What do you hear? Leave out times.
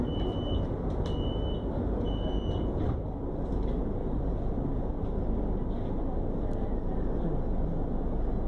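Interior running noise of a CSR electric multiple unit at speed: a steady rumble of wheels on rail and traction equipment.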